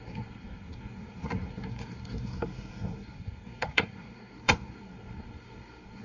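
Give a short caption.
Outdoor food preparation with a low rustling background and scattered sharp knocks and clicks.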